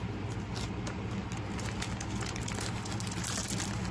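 A clear plastic bag holding bone runes crinkling as it is handled, with scattered crackles that bunch up near the end. A steady low hum runs underneath.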